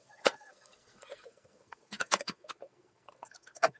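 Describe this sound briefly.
Steel ladle scraping and clattering in a steel wok while sliced hot dog and corned beef fry with a sizzle.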